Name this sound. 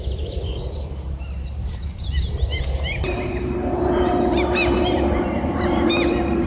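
golf club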